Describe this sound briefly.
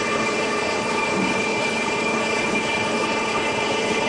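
Steady electrical and mechanical hum of a powered-on friction stir welding machine, a constant whine of several fixed tones that holds at one level.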